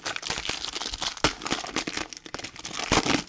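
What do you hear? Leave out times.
Trading card pack wrappers being torn open and crumpled by hand: a dense, continuous crinkling and tearing.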